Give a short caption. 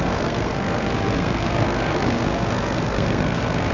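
Steady low drone of a tugboat's diesel engine running while it works alongside a ship.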